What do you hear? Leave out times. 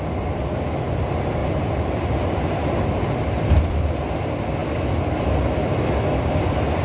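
Steady low rumble of a coach's engine and tyres at motorway speed, heard from inside the passenger cabin.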